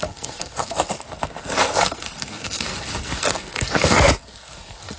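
Bubble wrap and plastic bags crinkling and rustling as they are handled, with irregular crackles. The loudest burst of crinkling comes about four seconds in.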